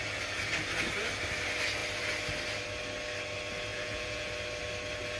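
K9000 self-service dog-wash station running: its motor starts abruptly and runs steadily, a whine over a rushing hiss.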